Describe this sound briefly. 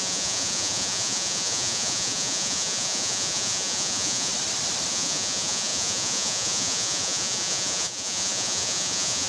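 Steady rushing of muddy landslide runoff and a waterfall pouring down a rocky slope, swollen by heavy rain.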